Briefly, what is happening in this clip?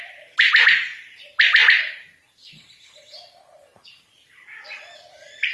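Quail (batair) calling.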